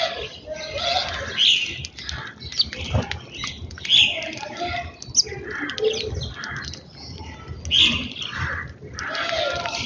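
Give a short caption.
House sparrows chirping, many short notes again and again, with indistinct voices in the background.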